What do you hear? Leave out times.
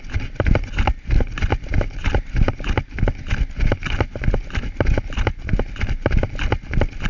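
Running footfalls on grass, a fast, even thud with every stride, with the jostling of the phone carried by the runner.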